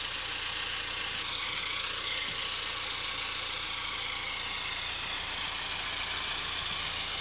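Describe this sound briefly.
Massey Ferguson 4235 tractor working with a Taarup forage harvester harvesting silage: a steady machine drone with a high whirr.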